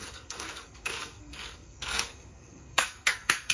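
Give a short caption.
Mason's trowel scraping and smoothing wet cement on a freshly cast floor, in repeated short strokes.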